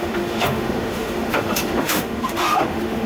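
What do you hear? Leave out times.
Scattered metal clanks and knocks as a Simplicity snowblower's steel mounting frame is pushed forward under a garden tractor and its clips slide onto the front axle piece.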